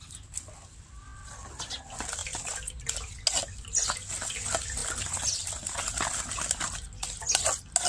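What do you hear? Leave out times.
Pounded crab liquid trickling through a metal strainer into a basin.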